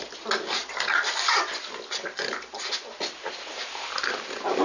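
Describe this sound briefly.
Two bulldogs, one a French bulldog, playing tug-of-war with a rope toy, making a rapid string of short, rough grunts and growls.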